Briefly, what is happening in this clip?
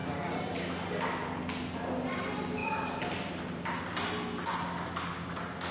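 Table tennis ball hitting the paddles and the table in a rally: sharp clicks at uneven spacing, with a steady low hum underneath.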